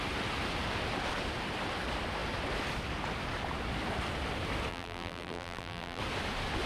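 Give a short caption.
Steady rush of moving water, with wind buffeting the microphone as a low, uneven rumble.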